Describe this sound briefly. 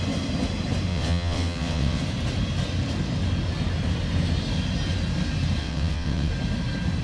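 Freight cars rolling past: a steady rumble of steel wheels on rail with scattered clicks over the rail joints and a faint high ringing.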